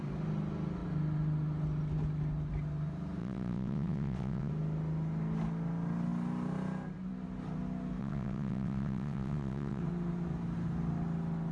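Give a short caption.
Kenne Bell-supercharged Ford Mustang Mach 1's 4.6-litre V8 running under way through its aftermarket cat-back exhaust, heard from inside the cabin.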